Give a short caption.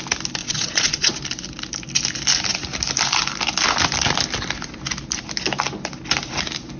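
Crinkling and crackling of a trading-card pack's plastic-foil wrapper being handled and torn open.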